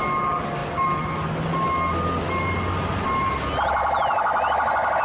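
Military police car siren in a high-low two-tone mode, switching about three and a half seconds in to a fast pulsing warble, over the rumble of vehicle engines.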